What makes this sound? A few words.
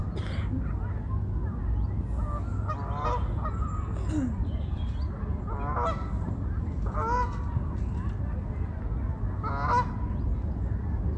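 waterbird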